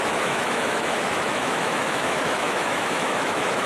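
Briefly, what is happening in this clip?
A bird calls in a steady run of short repeated notes over a faint background.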